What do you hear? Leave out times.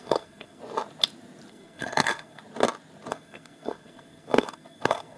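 Hard chunks of dry clay being chewed close to the microphone: a string of sharp crunches at uneven spacing.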